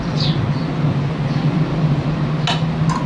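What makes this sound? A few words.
clicks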